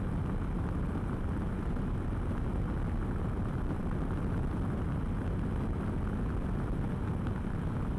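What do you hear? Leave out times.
Steady, loud wind rush on a helmet-mounted microphone while riding a Can-Am Spyder F3 three-wheeled motorcycle at road speed, with the engine running underneath.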